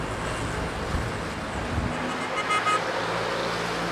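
City street traffic: a steady wash of cars and a bus driving past, with a low engine hum coming through more clearly about three seconds in.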